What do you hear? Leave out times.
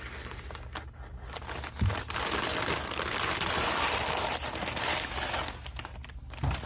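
Paper mailer crinkling and rustling as it is slit open with an Olfa utility knife and a plastic clamshell pack is slid out.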